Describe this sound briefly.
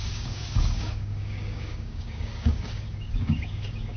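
Paper towel wet with alcohol scrubbing the inside of a boat livewell.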